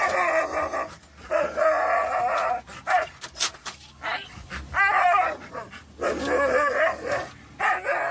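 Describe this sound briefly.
Excited dogs, a Norwegian Elkhound mix and a Labrador mix, howling and whining in several long wavering howls with short yips between. They are heard inside a moving car.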